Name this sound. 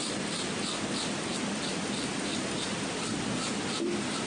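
safety razor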